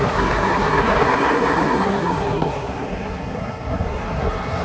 Sound effects > Vehicles
Sun Dec 21 2025 (9)
highway, truck